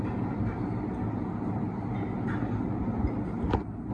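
Steady machine-like drone with a low hum, with one sharp click near the end.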